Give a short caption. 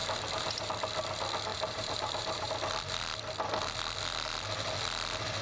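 Kawasaki Zephyr 550's air-cooled inline-four engine running as the motorcycle is ridden, under a steady rush of noise.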